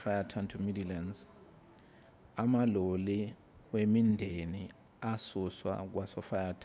Park Station, Johannesburg, South Africa - Sophia Town...
clipping from the original recordings for what became the radio piece LONG WALK abridged.
7 March, ~12:00